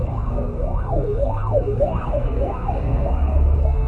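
Fire engine siren wailing, its pitch rising and falling quickly, about once every half second or so, over low engine and road rumble. About four seconds in the wail stops and a long, steady vehicle horn blast begins.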